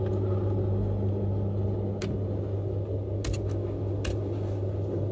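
A few isolated keystrokes on a MacBook laptop keyboard, sharp clicks spaced a second or so apart rather than steady typing. A steady low hum runs underneath and cuts off near the end.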